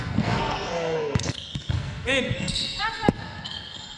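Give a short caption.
Indoor volleyball rally on a hardwood court in a large, echoing hall.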